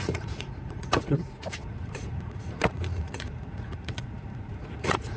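Scattered light metallic clicks and taps of needle-nose pliers against a small DC motor's solder terminals and wires while they are unsoldered, with one sharper click about two and a half seconds in, over a low steady hum.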